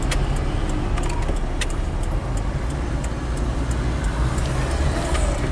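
Mitsubishi Kuda's engine, fitted with a Toyota Kijang 7K carburettor, running as heard inside the cabin while the van slows to a crawl and picks up a little again. Light clicks and rattles come at irregular moments throughout.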